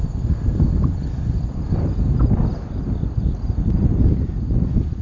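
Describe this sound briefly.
Wind buffeting the microphone of a bicycle-mounted action camera while riding, a steady low rumble with gusty bursts.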